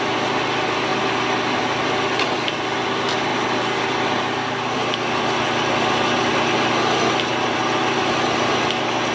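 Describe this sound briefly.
Machine spindle running steadily, spinning a rubberized abrasive plug that is pressed onto an aluminium dashboard panel to engine-turn (jewel) it: an even motor hum throughout.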